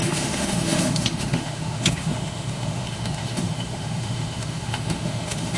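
Tap water running into a stainless steel kitchen sink, with a few light clicks as a knife scrapes pig's feet under the stream.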